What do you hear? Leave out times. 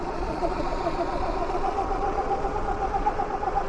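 Electric bike motor whining steadily while riding, a two-tone whine that wavers slightly with speed, over a low rumble of wind and tyres on dirt.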